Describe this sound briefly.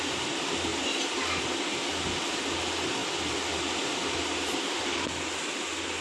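Steady low background hum with no speech.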